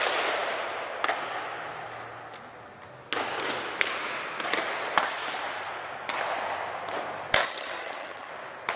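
Baseballs smacking into leather gloves during a game of catch: about a dozen sharp pops at uneven intervals, each with a long echo in a large indoor hall.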